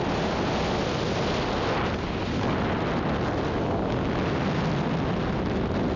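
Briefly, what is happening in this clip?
Heavy wind buffeting the microphone in the open door of a twin-propeller jump plane in flight, a loud, steady rush with the aircraft's engine noise mixed in.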